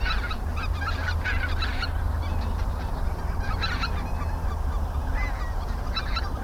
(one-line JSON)
{"title": "Veerweg, Bronkhorst, Netherlands - Kunstgemaal, Ganzenveld", "date": "2021-01-08 15:14:00", "description": "Geese.Distant river and road traffic.\nSoundfield Microphone, Stereo decode.", "latitude": "52.07", "longitude": "6.17", "altitude": "6", "timezone": "Europe/Amsterdam"}